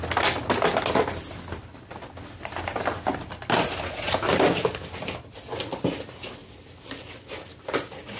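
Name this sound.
plastic packaging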